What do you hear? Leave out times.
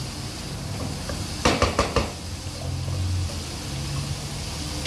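Chayote strips and prawns sizzling steadily in a nonstick pan while a wooden spatula knocks and scrapes against it.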